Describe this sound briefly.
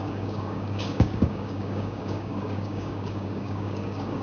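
Someone chewing and biting food, with scattered small crunching clicks over a steady low hum.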